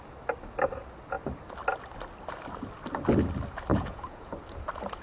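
Knocks and clatter on the deck and hull of a small fishing boat as an angler playing a hooked fish grabs the landing net, with two heavy thumps about three and four seconds in.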